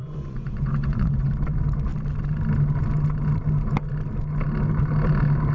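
Steady low rumble of riding through city traffic on a bicycle: wind buffeting the handlebar-mounted camera's microphone, mixed with passing car engines, with a few short hisses near the end.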